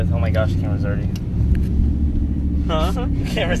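Steady low rumble of a car, heard from inside the cabin, with voices talking over it.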